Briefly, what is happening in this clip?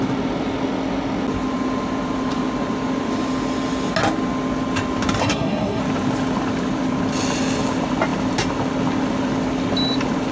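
Sunhouse induction cooktop humming steadily under a steamer pot.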